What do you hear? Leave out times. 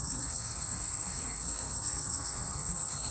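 Insects calling from the grass.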